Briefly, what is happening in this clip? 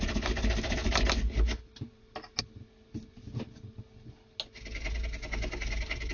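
Steel chisel paring and scraping wood inside the throat of a wooden hand-plane body.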